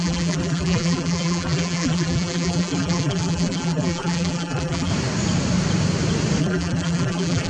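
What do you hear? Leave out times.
Steady outdoor background noise.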